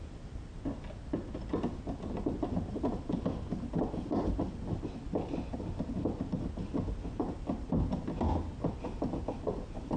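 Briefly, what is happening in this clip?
Hand tools scraping and tapping on a car's bare metal floor and seat-mount plate: a run of scraping with scattered clicks.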